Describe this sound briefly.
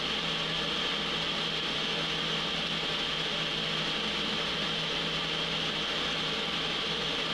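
TIG welding thin CP2 titanium at 25 amps on an Eastwood TIG 200: a steady hiss and hum from the arc, the argon shielding and backing gas, and the welder running.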